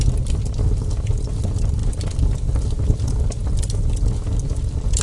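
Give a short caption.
Wood campfire burning, with frequent irregular sharp crackles and pops over a steady low rumble of flames.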